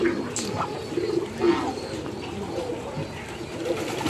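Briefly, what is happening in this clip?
A flock of Muscovy ducks calling softly, a continuous murmur of short, low, wavering calls overlapping one another, with a few brief higher calls now and then.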